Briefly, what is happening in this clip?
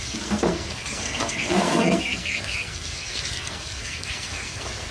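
Small birds chirping in short repeated calls, over steady outdoor background noise.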